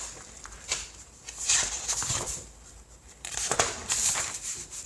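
Paper rustling and crinkling as sheets of a legal pad are flipped over to a fresh page, in two main bursts about two seconds apart.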